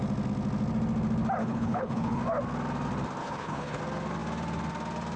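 An engine running steadily throughout, with a few short dog barks about one and a half to two and a half seconds in.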